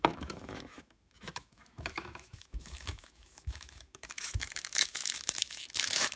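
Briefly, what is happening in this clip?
Plastic shrink-wrap being torn and crinkled off a cardboard trading-card box as it is opened, with irregular crackling and sharp clicks of handling.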